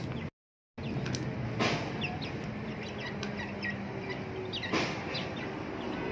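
Young chickens peeping in many short, high chirps as they feed, over a low steady hum, with two louder short sounds about one and a half and four and a half seconds in. The sound cuts out for about half a second near the start.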